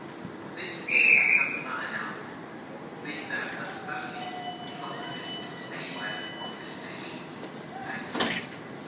London Borough of Wandsworth, Greater London, UK - Clapham Junction Station
Waiting for the South West Train to Weymouth.
13 March 2015